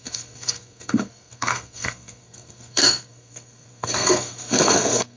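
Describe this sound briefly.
Paintbrush clinking and scraping against a small paint bowl while painting a papier-mâché volcano.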